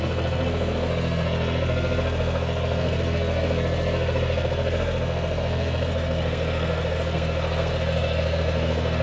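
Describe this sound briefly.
1982 Allis-Chalmers 6140 tractor's Toyosha 2.3-litre three-cylinder diesel engine running steadily at an even speed.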